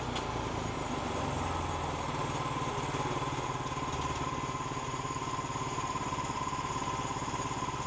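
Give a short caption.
Woodland Mills HM122 portable bandsaw mill running steadily as its band blade cuts through a log, the engine holding an even pitch with a steady high whine over it.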